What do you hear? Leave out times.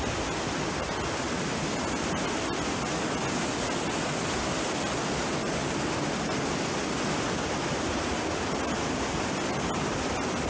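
Sea surf breaking and washing onto a beach, a steady rushing noise with no clear rise and fall of single waves.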